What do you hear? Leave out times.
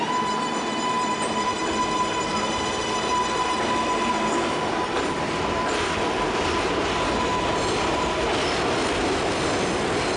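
R142A subway train pulling out and accelerating.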